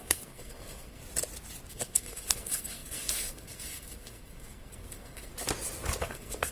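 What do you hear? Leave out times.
Soft rustling and light taps of paper ephemera being handled and sorted on a tabletop.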